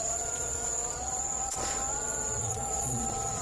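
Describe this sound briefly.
A flying insect buzzing, a steady hum that wavers slightly in pitch, over a constant high-pitched insect whine.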